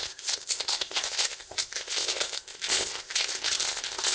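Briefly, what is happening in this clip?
Foil wrapper of a Prizm football trading-card pack crinkling and tearing as it is ripped open by hand.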